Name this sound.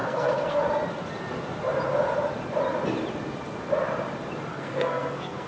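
dog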